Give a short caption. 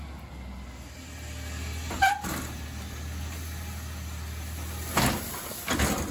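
Peterbilt 520 CNG rear-load garbage truck idling with a steady low hum.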